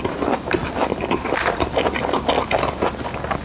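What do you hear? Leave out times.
Close-miked chewing of a mouthful of pepper japchae (stir-fried glass noodles with peppers): steady wet smacking with many small crackly clicks.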